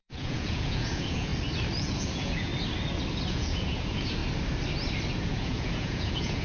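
Outdoor ambient noise with small birds chirping now and then: short, high calls every second or so. The sound drops out for an instant near the start.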